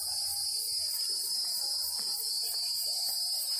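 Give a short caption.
Loud, steady chorus of insects shrilling in the park trees: a high drone with a faint, even pulsing.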